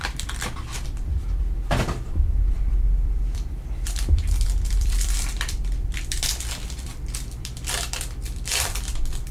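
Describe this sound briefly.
A trading-card pack being opened and handled by hand: tearing and crinkling of the packaging and cards sliding and rubbing, in short bursts, with dull bumps against the table.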